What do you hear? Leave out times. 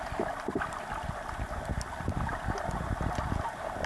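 Underwater noise picked up by a camera held under water: a muffled, steady hiss of moving water over low rumbling.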